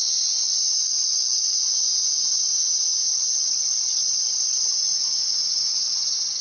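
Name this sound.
insects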